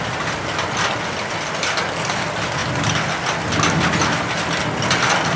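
Irregular light ticks and clicks, several a second, over a faint low hum.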